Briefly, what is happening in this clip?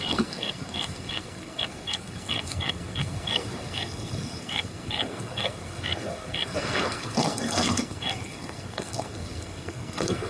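Sticks and driftwood kindling being handled and laid for a fire on a stony beach.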